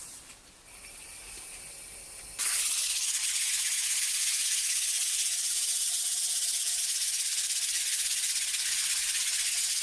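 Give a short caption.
Abrasive held against a wooden disc spinning on a wood lathe.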